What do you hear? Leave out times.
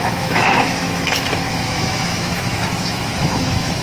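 Case Super L backhoe loader's diesel engine running steadily while the machine digs a trench. A few sharp clicks and knocks sound over it.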